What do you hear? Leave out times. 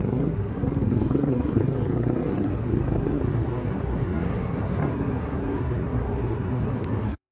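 Street traffic noise: a steady rumble of vehicle engines.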